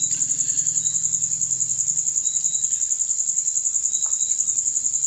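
Cricket chirping: a steady high-pitched trill pulsing fast and evenly.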